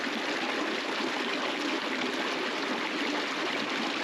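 Small creek running over rocks: a steady rush of flowing water.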